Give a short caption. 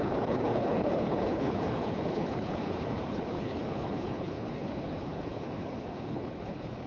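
Steady wind rush over the microphone of a Suzuki GSX650F motorcycle riding at speed, with engine and road noise blended underneath.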